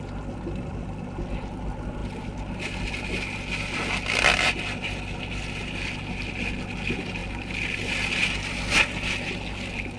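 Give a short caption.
Aquarium water stirred by a hand as it catches a small fish, sloshing and trickling.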